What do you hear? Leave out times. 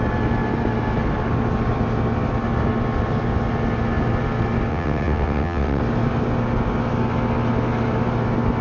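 Mercury 200 two-stroke V6 outboard running at high speed, a steady loud drone, with wind on the microphone.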